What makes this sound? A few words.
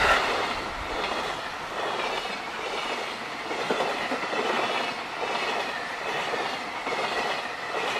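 freight train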